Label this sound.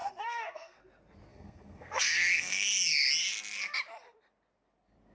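baby laughter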